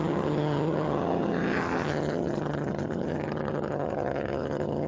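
Ford Fiesta rally car's engine at high revs as it slides through a snowy corner, its note rising and dipping with throttle and gear changes, then fading as the car pulls away near the end.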